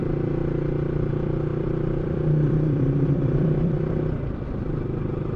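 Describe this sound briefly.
Motorcycle engine running at low road speed with a steady hum.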